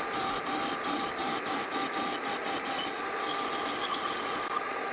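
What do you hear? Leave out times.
Metal lathe running while a cutting tool turns down a metal bar: a steady machining noise with a steady whine.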